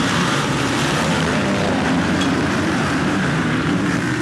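A pack of motocross bikes racing through a corner, many engines running hard and revving together at once, loud and unbroken.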